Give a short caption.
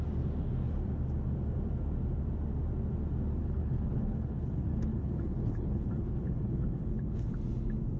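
Kia XCeed 1.6 CRDi four-cylinder diesel heard from inside the cabin while driving: a steady low engine and road rumble.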